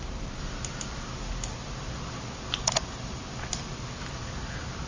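A few light computer mouse clicks, the sharpest a quick double click about three seconds in, over a low steady hum.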